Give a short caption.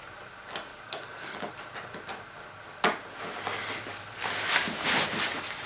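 Backpack and chest-harness straps being handled: a few scattered light clicks.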